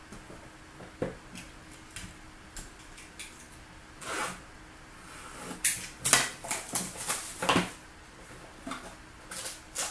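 A cardboard Upper Deck Ultimate hockey card box being picked up, handled and opened by hand: scattered clicks and taps with short rustles of cardboard, busiest around the middle.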